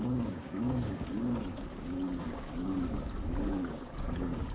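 Pedal drive of a fishing kayak whirring under pedalling, its pitch rising and falling with each pedal stroke about two to three times a second, over water washing against the hull.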